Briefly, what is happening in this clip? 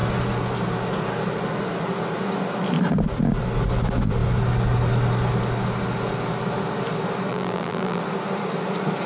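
Small clicks and knocks of metal and plastic parts being worked off a Delta shower valve's cartridge stem with a screwdriver.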